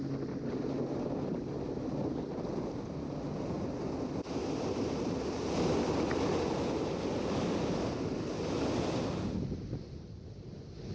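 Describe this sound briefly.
Bass boat running fast across a choppy lake: wind buffeting the microphone and water rushing past the hull, with the outboard motor's steady hum underneath.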